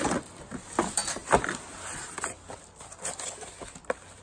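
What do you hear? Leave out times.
Rummaging through a cardboard box of packed kitchen items.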